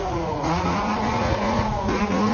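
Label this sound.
sound effect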